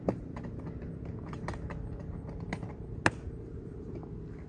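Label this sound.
clicks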